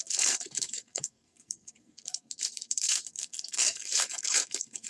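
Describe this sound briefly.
Foil trading-card pack wrappers being torn open by hand, and the cards' clear plastic inner sleeve crinkling.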